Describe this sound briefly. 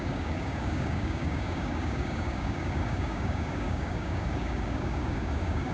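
Steady, even rush of falling water from Ohiopyle Falls, a broad waterfall on the Youghiogheny River.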